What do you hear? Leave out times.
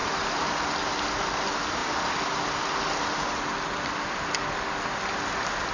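Steady rush of water pouring over a river weir into the pool below, an even noise at a constant level.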